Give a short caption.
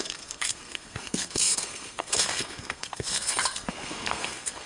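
A meal being eaten: a spoon clinking and scraping in a steel bowl, chewing, and short rustles now and then.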